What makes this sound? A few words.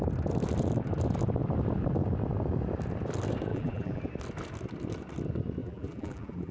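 wind noise, dog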